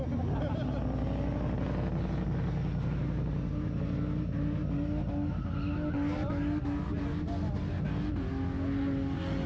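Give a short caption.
Modified burnout car engines running loudly.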